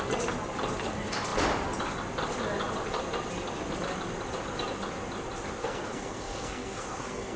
Sounds in main corridor of the Royal Hallamshire Hospital in Sheffield near main lifts.